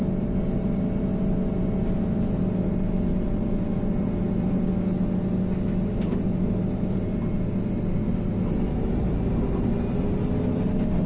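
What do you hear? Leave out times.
IVECO Crossway LE bus heard from on board: its Cursor 9 engine drones steadily over road rumble, and the engine note glides up and down in pitch a few times as the bus speeds up and slows.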